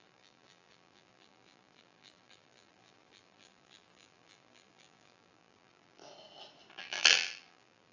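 Small scissors snipping through long curly human-hair extensions to cut layers at the front: a run of quick, faint snips, about three or four a second, for about five seconds. Near the end comes a louder brief burst of noise.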